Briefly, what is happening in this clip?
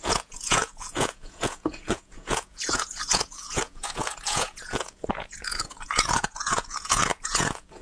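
Ice cubes bitten and crunched between the teeth, close to a clip-on microphone: a dense run of sharp cracks and crunches.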